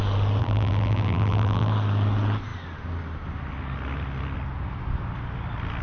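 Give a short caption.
John Deere 4440 tractor's turbocharged six-cylinder diesel engine running hard and steady under load while pulling a mouldboard plough.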